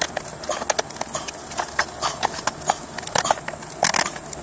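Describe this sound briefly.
Wire cutters and a flat screwdriver clicking, scraping and prying in the spark plug tube hole of a plastic valve cover as the old press-fit tube seal is worked out.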